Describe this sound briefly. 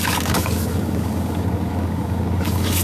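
Steady low hum of room tone.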